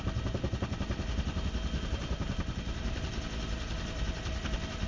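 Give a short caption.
Helicopter in flight, heard from inside the cabin with the side door open: the fast chop of the main rotor under a steady high turbine whine.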